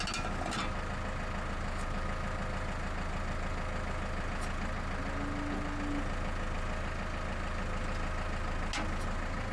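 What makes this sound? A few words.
tractor engine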